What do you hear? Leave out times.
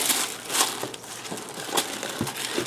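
Tissue paper and crinkle-paper shred rustling and crinkling as hands stuff them into a cardboard box, with a few light taps of hands on the box.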